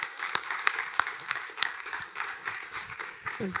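Audience applauding at the end of a lecture, the clapping thinning out near the end.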